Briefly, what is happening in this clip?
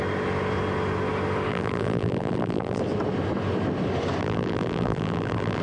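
Motor scooter engine running at a steady cruising speed, with wind rushing over the microphone.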